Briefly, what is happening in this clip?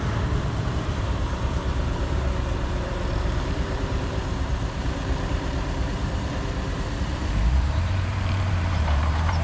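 Heavy diesel earthmoving machinery running steadily.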